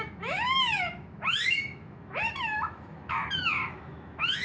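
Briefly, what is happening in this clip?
Indian ringneck parakeet calling: a quick run of short notes.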